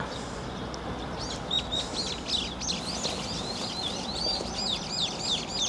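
Small birds twittering: a quick run of short, high chirps that starts about one and a half seconds in and carries on to the end.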